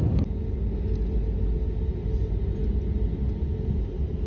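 Airbus A320neo cabin noise by the wing: a loud rush of engine and air noise on approach that cuts off sharply about half a second in, replaced by a lower, steady rumble with a faint hum as the airliner rolls on the ground after landing.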